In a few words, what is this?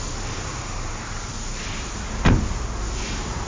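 car door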